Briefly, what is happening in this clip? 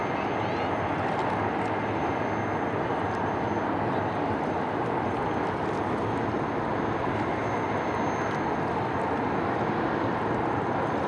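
Steady rush of the Tennessee River's flowing water, with a thin high steady tone running over it.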